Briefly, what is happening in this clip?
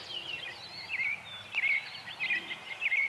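Songbirds chirping, a quick run of short high calls.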